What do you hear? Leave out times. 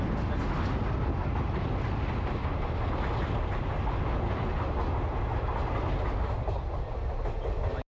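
Passenger train running at speed, heard from on board as it crosses a river bridge: a loud, steady rumble of wheels on the rails with faint clatter.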